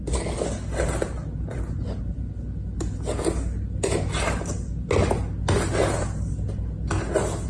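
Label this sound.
spatula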